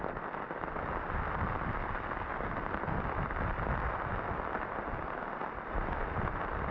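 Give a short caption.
Heavy rain pouring steadily in a thunderstorm.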